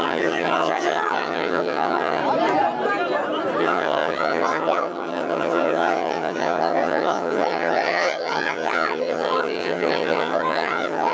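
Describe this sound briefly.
A dense crowd of many people talking over one another at once, a continuous loud babble of voices with no single voice standing out.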